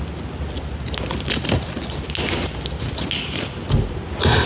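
Slime being squished and mixed by hand, giving irregular sticky crackles and pops that start about a second in and get louder near the end.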